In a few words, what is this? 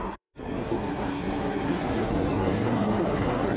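ocean waves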